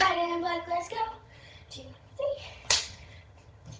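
A girl's drawn-out cheer chant that stops about a second in, followed by a single sharp hand clap about three seconds in.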